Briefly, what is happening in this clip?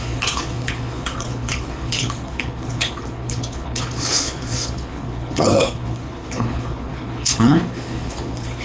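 Close-up eating sounds: chewing and wet mouth clicks while eating spaghetti.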